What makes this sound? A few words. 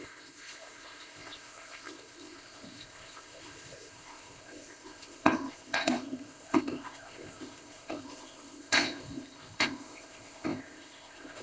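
spoon and pot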